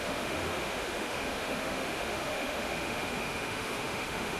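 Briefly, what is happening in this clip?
Cabin noise of a 2012 NABI 40-SFW transit bus heard from a seat near the rear, over the Cummins ISL9 diesel engine: a steady drone with a thin high whine.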